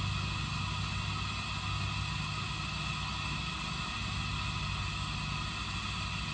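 An engine running at a steady speed, a low even drone.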